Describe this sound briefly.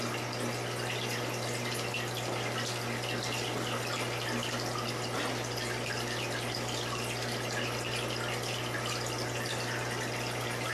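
Saltwater aquarium water trickling and dripping steadily, with small crackles, over a steady low hum.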